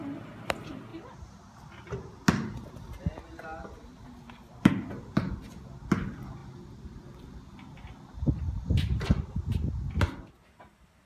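Basketball bouncing on a concrete court: scattered single thuds at irregular spacing, with voices talking in between.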